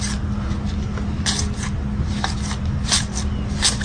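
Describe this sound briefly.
A stack of trading cards being thumbed through by hand.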